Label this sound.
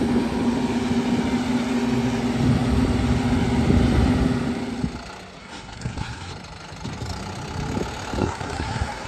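tractor engine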